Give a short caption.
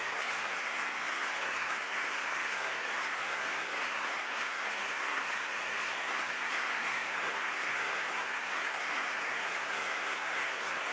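Large audience applauding steadily in a big church nave.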